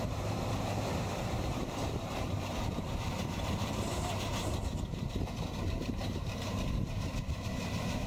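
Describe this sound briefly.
Deutz-Fahr Agrotron M650 tractor engine running steadily as it pulls a Pöttinger Europrofi Combiline 5510 loader wagon along a grass swath, its pickup gathering the grass. A low, even hum with a haze of noise above it.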